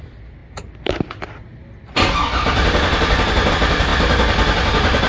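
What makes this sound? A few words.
engine starter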